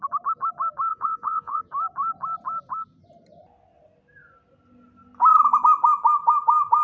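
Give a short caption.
Zebra dove (perkutut) cooing: a series of bursts of fast, pulsing coo notes.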